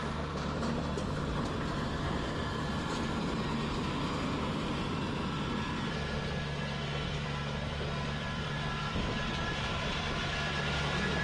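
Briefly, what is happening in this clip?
Kubota BX23S subcompact tractor's three-cylinder diesel running steadily under load while a 60-inch land plane drags behind it, scraping and churning through loose gravel.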